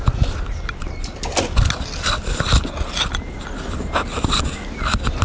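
Close rustling, scraping and irregular clicks and knocks from ropes, harness and clothing rubbing against a body-worn camera as its wearer edges along a steel-cable rope walk.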